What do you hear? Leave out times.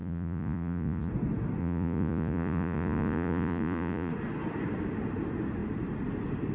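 R68A subway train pulling into an underground station.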